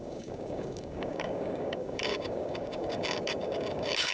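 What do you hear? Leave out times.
Metallic clinks and scrapes of climbing gear against the steel safety cable and rock.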